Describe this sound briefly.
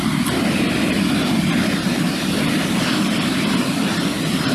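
Wind rumbling on the camera microphone: a steady low rush that swells and dips in gusts.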